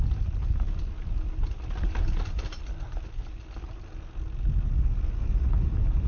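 A mountain bike descending a dirt trail, heard through an action camera's microphone: wind buffets the mic in a steady low rumble while the bike rattles and clicks over rough ground. There is a cluster of clattering in the middle, and the rumble eases briefly about three and a half seconds in.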